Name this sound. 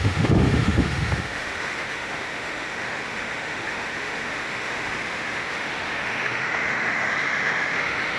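rain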